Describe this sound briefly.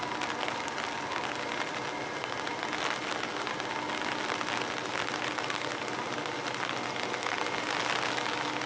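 Light rain pattering steadily on the station surroundings.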